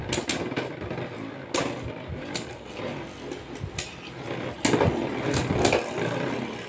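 Two Beyblade Burst tops whirring as they spin in a clear plastic stadium, with sharp clacks every second or so as they collide.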